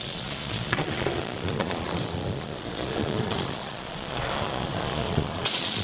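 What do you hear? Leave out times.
Skateboard wheels rolling over concrete and wooden ramps, broken by sharp clacks and thumps of the board popping, hitting obstacles and landing.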